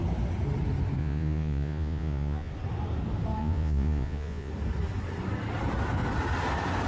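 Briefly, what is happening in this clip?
Cars passing on a town street.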